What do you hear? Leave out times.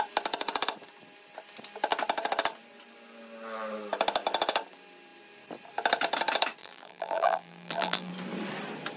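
Clusters of quick hammer blows driving nails into wooden drawer panels, several strikes to each burst, repeated throughout. In between, a small angle grinder with a sanding disc whines up and down in speed.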